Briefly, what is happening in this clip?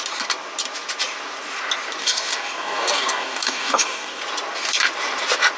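Contact adhesive being spread with a small hand spreader over plywood strips and a board: short, irregular scraping and rubbing strokes with brief pauses.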